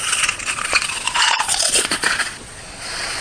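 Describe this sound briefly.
Someone chewing crunchy snack food.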